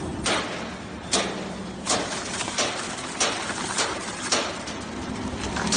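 A 1000 twin-shaft shredder's hooked cutters tearing up a car tyre: a series of sharp cracks and bangs, roughly one or two a second, as the rubber is bitten and ripped, over the steady hum of the machine's drive.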